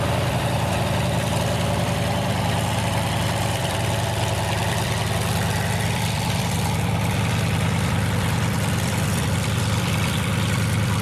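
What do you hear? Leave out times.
Antonov An-2's nine-cylinder Shvetsov ASh-62 radial engine running steadily at low power, a deep even throb, as the biplane taxis.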